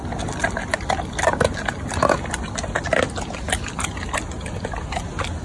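A dog eating small dry treats: a run of short, sharp crunches for a few seconds, the loudest about one and a half, two and three seconds in.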